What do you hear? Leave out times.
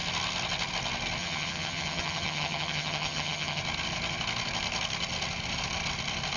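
Top Fuel dragster's supercharged V8 engine idling steadily at a constant loud level, picked up by a camera mounted on the car's nose.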